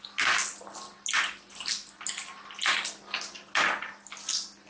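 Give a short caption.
Close-up wet eating sounds: fingers squishing rice with dal and curry on the plates, with chewing and lip smacks from two people eating by hand, coming as a quick, irregular patter of small squelches and clicks. A faint steady hum runs underneath.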